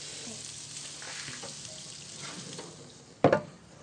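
Bacon-wrapped dove and quail sizzling over charcoal on the grill grate, with faint tong clicks; the sizzle fades and about three and a half seconds in the Char-Griller's steel lid shuts with a single loud clank.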